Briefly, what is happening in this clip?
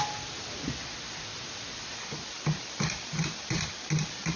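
Table lamp's switch clicked again and again by a small child's hand.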